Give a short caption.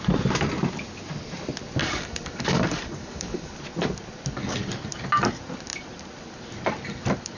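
Small wood fire of kindling and sticks crackling in the firebox of an antique wood cook stove, with irregular sharp pops, a few of them louder and longer.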